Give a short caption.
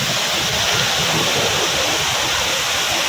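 Running water of a mountain stream and small waterfall: a steady rushing hiss.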